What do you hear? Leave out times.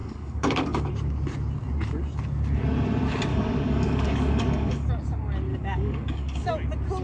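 A motor running steadily at low speed.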